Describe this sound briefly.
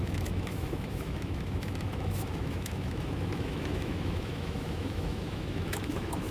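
Car driving through a flooded street in rain, heard from inside the cabin: a steady low rush of water churning and spraying under the car.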